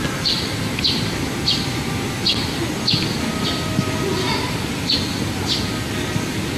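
A small bird chirping over and over, short high notes about every half second, over a faint steady background hiss, with a sharp click at the very start.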